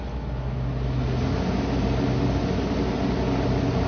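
Newly replaced condenser fan motor on a Bard wall-mount air conditioner running, its rushing air growing over the first second or two and then steady, over a steady low hum. The fan is spinning the right way, blowing air out through the condenser coil.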